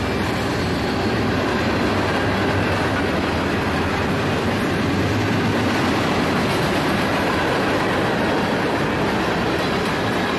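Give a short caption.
A diesel-hauled freight train passes close by. The locomotives' engine drone comes first.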